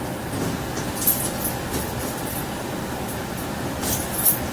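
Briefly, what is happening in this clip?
Steady room tone with a faint hum, broken by scattered short, soft high-pitched clicks.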